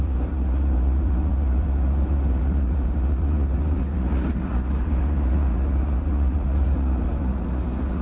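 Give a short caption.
A bus running at road speed, heard from inside the cabin: a steady low engine drone with tyre and road rumble.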